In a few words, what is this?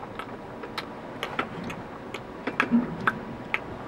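clicks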